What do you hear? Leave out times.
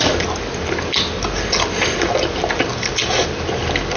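Close-miked chewing of sauce-dipped raw scallops.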